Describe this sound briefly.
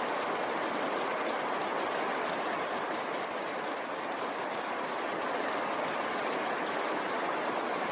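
Mountain stream rushing over boulders: a steady, even rush of fast water with no other sound.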